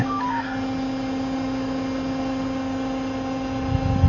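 Steady machinery hum at one even pitch from a ship's deck crane running, heard inside the operator's cab. A few short faint beeps come about half a second in, and low knocks come near the end.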